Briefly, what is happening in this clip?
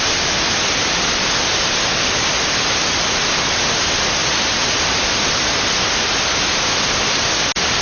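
Steady white noise: a constant, even hiss, strongest in the highs.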